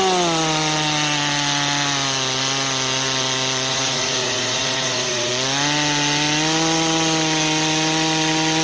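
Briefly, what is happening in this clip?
Farmertec Holzfforma G660 two-stroke chainsaw running.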